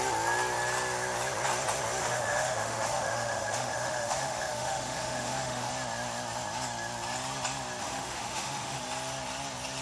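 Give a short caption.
Small two-stroke engine of a handheld lawn tool running, its pitch dipping and climbing again several times as the throttle is eased and opened.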